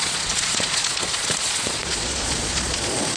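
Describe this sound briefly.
Potatoes, onions and meat frying in a skillet over a campfire: a steady sizzle with scattered sharp crackles from the burning wood.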